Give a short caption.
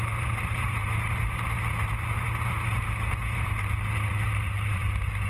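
Yamaha R1 sportbike's engine droning at a steady cruising speed under heavy wind rush, heard from a camera mounted on the moving bike.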